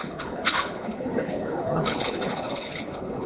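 A series of light, sharp clinks and taps from small hard props being handled, the loudest about half a second in and a few more around the middle, over a faint room background.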